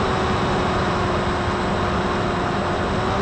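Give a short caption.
Electric motor and propeller of a HobbyKing Falcon Wing flying wing in flight, heard from its onboard camera: a steady hum over the rush of air.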